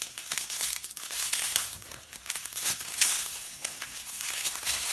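Crinkling and crackling of a long strip of sealed plastic packets of diamond-painting drills being handled and leafed through, irregular and somewhat fuller in the second half.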